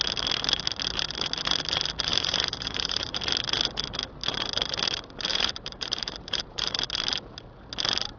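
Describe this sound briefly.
Car driving along a town street.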